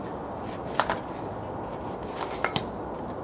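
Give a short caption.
A deerhound nosing and pawing at a large bone among dry twigs on bare earth.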